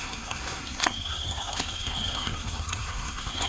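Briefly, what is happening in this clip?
Water sloshing and trickling with a low rumble.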